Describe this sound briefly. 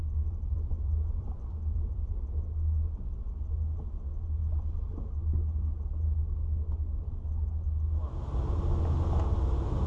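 A 2000 Sea Ray 340 cruiser's engines idle in neutral as the boat drifts, giving a low steady rumble.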